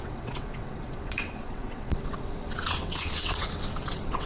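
Crisp crunching and chewing as a sheet of roasted seaweed (nori) is bitten into, with a run of crackly bites about two and a half seconds in.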